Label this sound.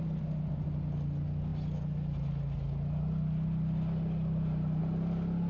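UTV engine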